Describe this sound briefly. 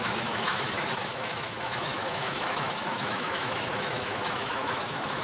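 Steady mechanical running noise from a motor-driven sugarcane crushing machine, an even noise with no clear rhythm.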